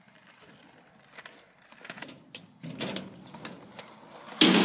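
Kick scooter wheels rolling over concrete, with scattered clicks and rattles that grow louder as the scooter comes closer, then a sudden loud noise near the end.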